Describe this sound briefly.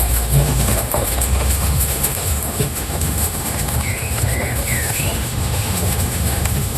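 Many guinea pigs munching lettuce leaves and shuffling through hay, a dense crackle of small bites and rustles, with a few short high squeaks now and then over a low steady rumble.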